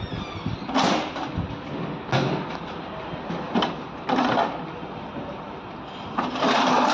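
Metal gearbox casing and its parts being handled, several separate knocks and scrapes, the longest near the end.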